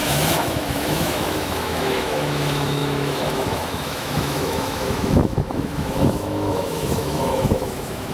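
Mitsubishi Pajero's 2.8 turbo-intercooled diesel engine revving up and down as the rear-wheel-drive SUV slides through a slalom on snow, its note fading as it drives away. Wind buffets the microphone in gusts over the second half.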